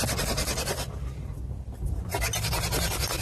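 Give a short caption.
Hand-drill friction fire.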